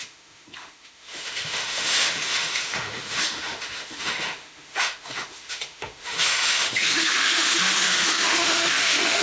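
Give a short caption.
A bucket of water poured into a toilet bowl to flush it by hand.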